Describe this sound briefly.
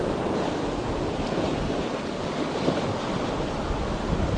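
Sea waves breaking and washing over a rocky shoreline, surging and easing, with wind buffeting the microphone.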